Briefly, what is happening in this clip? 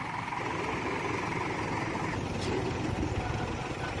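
Heavy diesel engines running steadily: a laden twelve-wheel lorry working round a hairpin bend, and a backhoe loader.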